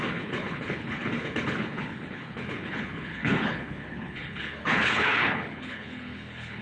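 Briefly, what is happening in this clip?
Corrugated galvanized-iron roofing sheets rattling and scraping against the steel roof frame as they are handled, in uneven bursts.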